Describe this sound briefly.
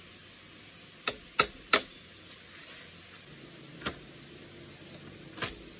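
Sharp knocks of a tool striking bamboo poles while a frame is built.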